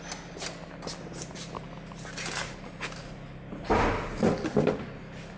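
Plastic front bumper cover of a car being handled and set down: faint clicks and rustling, then a soft bump and a couple of sharp clicks around four to five seconds in, over a steady low hum.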